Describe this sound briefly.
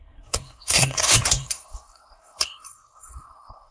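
Rifle shot at a coyote.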